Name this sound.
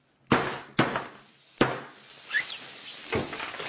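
sledgehammer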